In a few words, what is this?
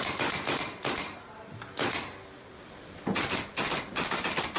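nail gun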